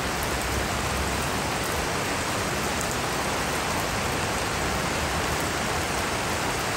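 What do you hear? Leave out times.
Steady rain falling, an even hiss with a few faint drop ticks.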